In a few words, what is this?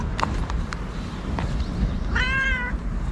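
cat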